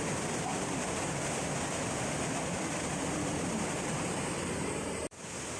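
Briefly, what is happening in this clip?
Steady rush of falling or flowing water.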